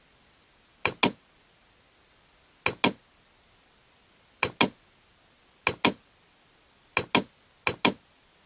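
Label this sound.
computer mouse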